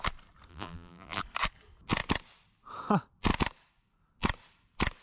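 WE-Tech SCAR gas blowback airsoft rifle firing on propane: a string of sharp single shots at an uneven pace, some in quick pairs, each with the hard kick of the blowback.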